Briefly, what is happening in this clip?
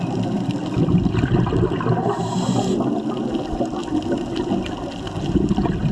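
Scuba diver breathing through a regulator, heard underwater.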